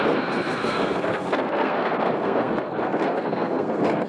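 Steady rumble of a CN diesel-hauled freight train rolling on the line, a noisy roar with faint clicks, mixed with wind on the microphone.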